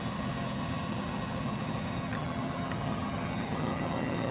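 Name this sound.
machine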